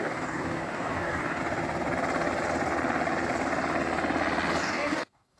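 Helicopter hovering low overhead, its rotor beating in a loud, steady, fast chop; the uploader takes it for a military aircraft. The sound cuts off suddenly about four and a half seconds in.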